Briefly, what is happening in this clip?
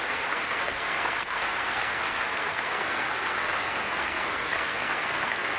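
Large congregation applauding steadily inside a vast stone church.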